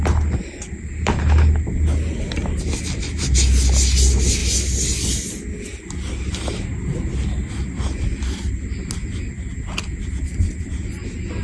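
Bare fingers crushing and rubbing dry, crumbly chunks of blue cornstarch mixed with glitter: a soft, gritty crunching and rustling that grows louder for a couple of seconds near the middle, with a few sharp crackles.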